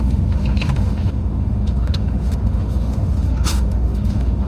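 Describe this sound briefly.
Close-up chewing of a burrito, with wet mouth clicks and smacks, over the steady low hum of a car cabin.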